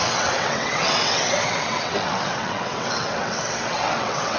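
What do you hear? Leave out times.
Several modified-class 1:10 electric off-road RC cars racing, their motors and drivetrains whining in high glides that rise and fall as they speed up and slow down. Underneath is a steady din that echoes around the hall.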